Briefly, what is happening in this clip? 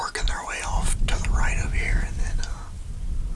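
A person whispering in short phrases with pauses between them, over a steady low rumble.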